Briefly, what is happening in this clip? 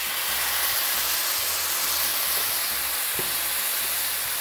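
Soy-based dipping sauce sizzling in a hot stainless steel skillet around sesame-crusted ahi tuna steaks.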